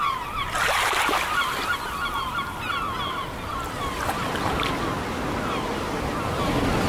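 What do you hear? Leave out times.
A flock of waterbirds calling continuously.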